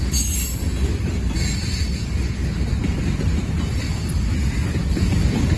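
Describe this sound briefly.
Mixed freight train cars rolling past: a steady, loud rumble of steel wheels on rail.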